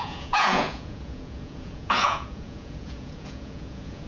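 A pug barking three times in short, sharp barks; the second is the loudest.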